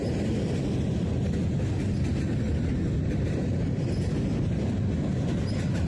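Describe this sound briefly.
A mixed freight train of boxcars, covered hoppers and tank cars rolling past, its steel wheels running on the rails in a loud, steady noise that holds throughout.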